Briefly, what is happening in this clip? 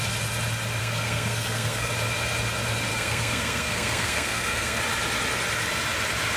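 John Deere combine harvester and John Deere tractor running together at work: a steady low engine drone with a steady higher machinery whine over it, as the combine harvests barley and unloads grain into the tractor's trailer on the move.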